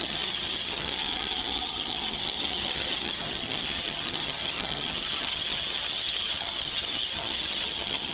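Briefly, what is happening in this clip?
LNER B1 steam locomotive No. 61306 approaching tender-first with a steady hiss of steam.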